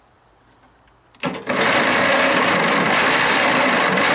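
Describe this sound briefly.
Chrysler industrial 218 flathead six being cranked over on its starter without firing.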